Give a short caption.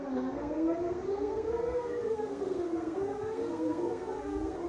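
Distant outdoor tornado warning sirens sounding a monthly test.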